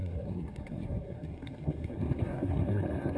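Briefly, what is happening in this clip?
Muffled underwater noise from a scuba dive, heard through a GoPro Hero2's waterproof housing.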